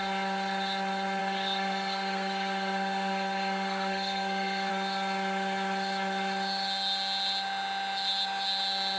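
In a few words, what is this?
router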